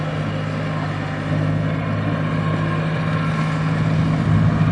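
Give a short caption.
Diesel farm tractor engine running steadily as it pulls a loaded trailer, getting louder as it draws near.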